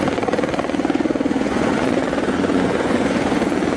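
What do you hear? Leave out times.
An Airbus AS350-type single-engine helicopter's turbine and rotor running at takeoff power as it lifts off and climbs away, with a steady, rapid blade chop.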